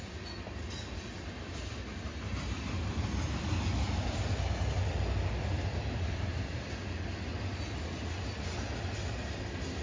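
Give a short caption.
Florida East Coast Railway freight cars rolling past: a steady low rumble of steel wheels on rail that swells and eases, with clicks over the rail joints and faint high wheel squeal.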